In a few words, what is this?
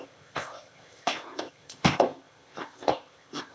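wooden spoon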